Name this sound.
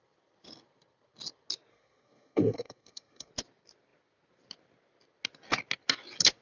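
clicks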